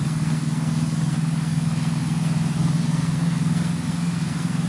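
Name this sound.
engine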